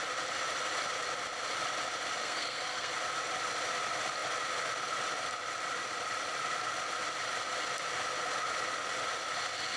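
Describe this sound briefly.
Motorcycle cruising at a steady speed: the engine runs with a constant whine, mixed with wind and road noise, heard through the bike-mounted camera.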